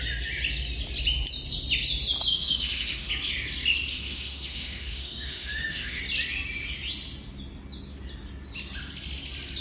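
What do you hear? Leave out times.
Small birds chirping and singing, many short calls and trills overlapping.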